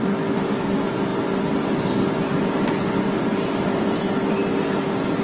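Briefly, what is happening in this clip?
DH1600 injection moulding machine running its moulding cycle.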